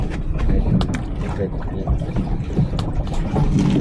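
Sea water lapping and slapping against the hull of a small drifting fishing boat, with wind rumbling on the microphone and a couple of sharp clicks about a second and three seconds in.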